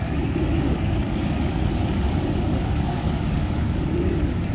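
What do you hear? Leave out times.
Pigeons cooing in short repeated low calls, over a steady low rumble.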